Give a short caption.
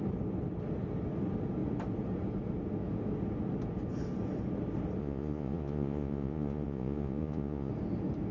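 Steady cabin roar inside an Airbus A320-216 on approach, heard from a seat behind the wing: rushing airflow and CFM56 turbofan engine noise, with a steady low hum and a thin steady whistling tone above it.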